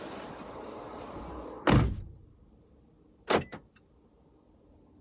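Car door slammed shut from outside about two seconds in, heard from inside the cabin, followed about a second and a half later by a softer thump with a couple of small clicks. After that only the faint low hum of the car's engine left idling.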